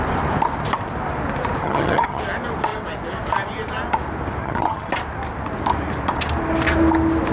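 Sharp slaps of a handball rally: bare hands striking the big blue rubber ball and the ball smacking off the concrete wall and court, a dozen or so hits at an uneven pace.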